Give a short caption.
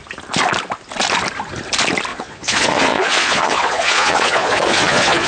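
Footsteps of someone in waders wading up a shallow, rocky creek.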